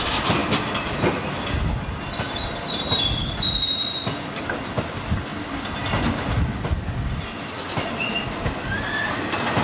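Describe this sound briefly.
Loaded coal hopper wagons of a freight train rolling past, their wheels squealing in thin high tones and clattering over the rail joints.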